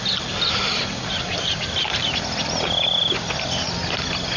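Crickets chirping: a short high trill about three seconds in and another starting near the end, over a steady thin high tone and faint chewing clicks.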